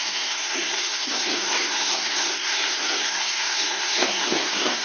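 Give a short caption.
Onion and spice masala sizzling in hot oil in a metal kadhai, a steady hiss as the masala is fried. It is stirred with a steel spoon.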